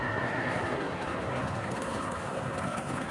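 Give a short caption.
Steady background noise of car engines running among a crowd.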